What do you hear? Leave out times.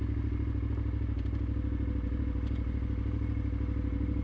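KTM 990 Adventure R's V-twin engine running steadily through Akrapovič exhausts as the bike is ridden off road.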